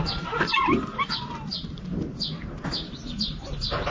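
Birds chirping: short, high chirps repeating a few times a second, with a few lower, wavering calls about half a second in.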